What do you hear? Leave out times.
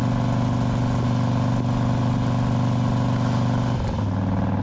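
Harley-Davidson Road King's V-twin engine running on the road.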